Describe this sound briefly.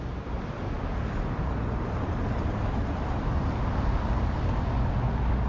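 City street traffic.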